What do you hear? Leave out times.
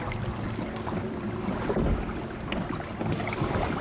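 Kayaks being paddled through a narrow canal: paddle strokes splashing and dripping, with scattered small clicks and knocks.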